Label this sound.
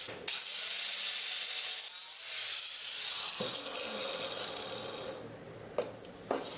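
angle grinder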